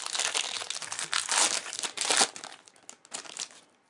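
Foil booster-pack wrapper crinkling as a Pokémon card pack is handled and opened: a dense crackle for about two and a half seconds, then a few scattered rustles that fade near the end.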